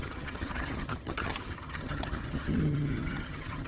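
Mountain bike rolling down a dirt singletrack: the tyres run over dirt and small rocks with a steady low rumble, and the bike rattles and clicks many times. A short low tone falls in pitch about three seconds in.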